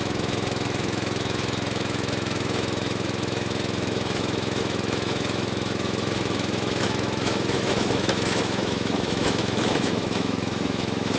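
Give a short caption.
Riding lawn mower engine running steadily as the mower drives along, heard from a camera bolted to its hood, with a few sharp knocks scattered through.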